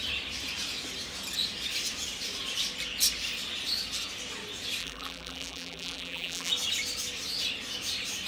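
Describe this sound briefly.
Budgerigars chattering and warbling continuously.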